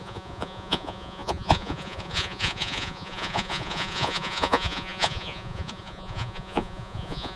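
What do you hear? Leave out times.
Phillips screwdriver tightening the screw on a scooter battery's positive terminal.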